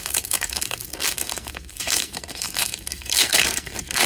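Plastic trading-card pack wrapper being torn open and crinkled in the hands: a dense crackling, with louder rips about two seconds in and again past three seconds.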